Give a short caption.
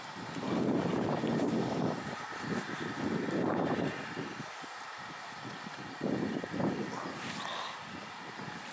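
Steam locomotive getting under way.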